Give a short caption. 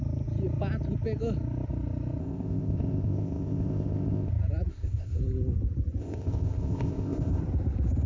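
A motor vehicle engine running steadily with a low rumble.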